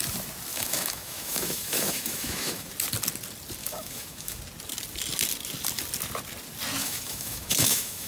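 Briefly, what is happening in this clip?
Irregular rustling and crackling, like dry material being torn and crumpled.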